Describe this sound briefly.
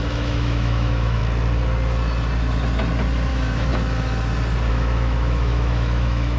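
Diesel engine of a Hitachi 120 hydraulic excavator running steadily under working load while it digs, its pitch and level swelling a little as the hydraulics work.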